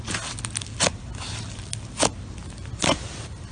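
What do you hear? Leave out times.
Hands squeezing and stretching thick glossy slime.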